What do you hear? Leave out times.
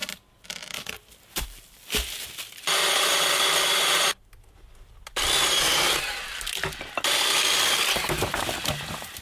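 Greenworks battery pole saw and a handheld battery chainsaw cutting dry walnut wood in bursts, with knocks and cracks of wood. The saw's motor starts and stops several times.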